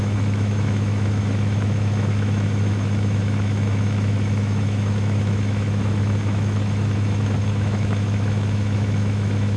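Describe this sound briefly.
Light propeller aircraft engine droning steadily in flight.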